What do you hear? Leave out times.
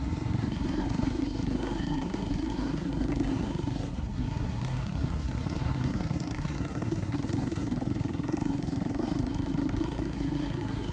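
Dirt bike engine running loud at close range, its pitch rising and falling with the throttle as the bike is ridden.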